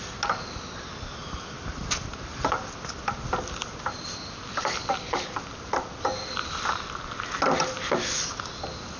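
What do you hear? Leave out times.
Metal playground swing in motion: its chains and hangers clink and creak in short, irregular clicks with the odd brief squeak.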